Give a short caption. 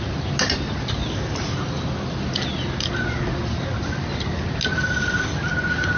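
Free-range village chickens (ayam kampung) crowing and clucking.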